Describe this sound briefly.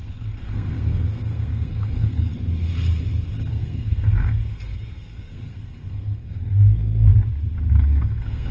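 Lifeguard rescue boat's engine running as the boat motors through surf.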